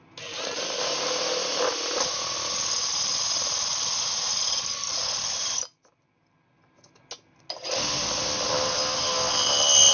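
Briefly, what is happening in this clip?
Cordless drill boring through a lamp globe at reduced speed, opening up pilot holes.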